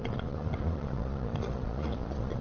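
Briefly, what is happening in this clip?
Pen scratching faintly on paper as words are written by hand in short strokes, over a steady low hum.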